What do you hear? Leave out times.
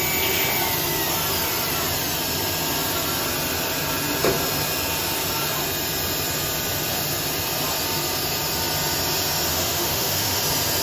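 Studer S40 universal cylindrical grinder running: a steady machine hum with several constant tones.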